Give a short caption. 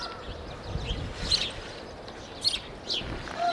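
A rooster crows several times, each crow a held, stepped call, with sharp clicks and knocks in between.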